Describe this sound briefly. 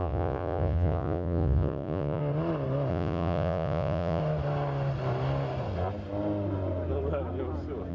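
A 4x4's engine revving hard and unevenly, its pitch rising and falling as the car works its way along the off-road course.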